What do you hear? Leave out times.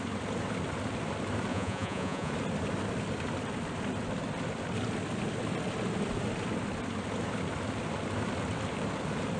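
Waterfall: a steady, even rush of falling water that does not change.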